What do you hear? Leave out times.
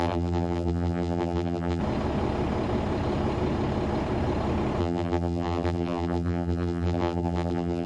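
Caterpillar C13 ACERT diesel engine of a 2009 NABI 416.15 transit bus running steadily at an even speed, with its engine cooling fans on. There is no revving and no gear change.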